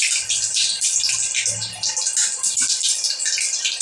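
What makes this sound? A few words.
frying oil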